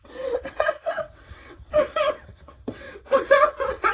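A woman laughing and chuckling in several short bursts.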